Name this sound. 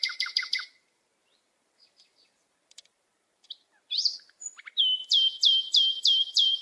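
songbird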